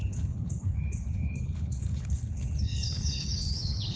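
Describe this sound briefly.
Woodland birds singing.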